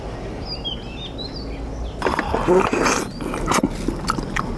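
A few birds chirp over a quiet outdoor background. About two seconds in, a dense run of sharp smacking and tearing sounds begins as whole poached chickens are pulled apart by hand and eaten.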